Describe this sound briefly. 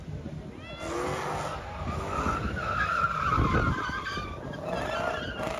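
Drift car sliding through a corner.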